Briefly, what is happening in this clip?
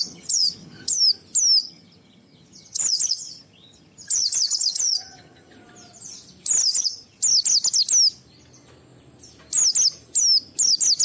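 White-eye (pleci) singing in the 'ngalas' style: repeated bursts of quick, high, downward-slurred chirps in groups of several notes, separated by short pauses.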